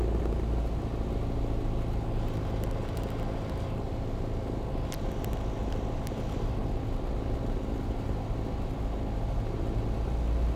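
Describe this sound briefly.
Cessna 172's piston engine and propeller running, heard from inside the cockpit as a loud, steady drone while the plane taxis and lines up on the runway.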